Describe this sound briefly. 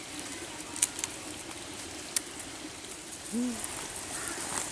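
Small twig campfire catching and crackling, with sharp snaps of burning sticks.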